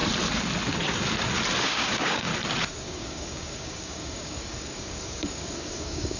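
Leaves and twigs rustling and crackling as a soldier in a leaf-covered ghillie suit crawls through forest undergrowth, loudest about one and a half seconds in and stopping abruptly around halfway. A steady high insect buzz runs underneath, with a single sharp snap near the end.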